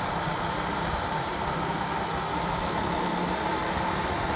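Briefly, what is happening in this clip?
Ride noise on a motorbike: the small engine running with wind and road noise.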